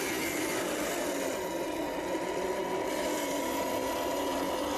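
A 1/10-scale RC crawler's electric motor and gearbox whining steadily at crawling speed, with a grinding rub over it. It starts abruptly just after the beginning.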